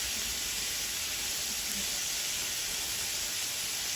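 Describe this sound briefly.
Beef pieces sizzling in fat on a ridged electric grill plate.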